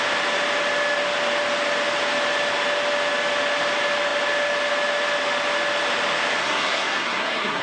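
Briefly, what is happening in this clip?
Car wash drying blowers running steadily: a loud rush of air with a high fan whine held on several steady tones.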